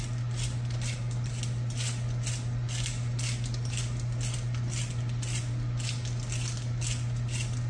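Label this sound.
herbs sprinkling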